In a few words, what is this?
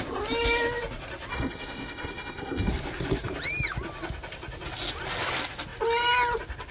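cat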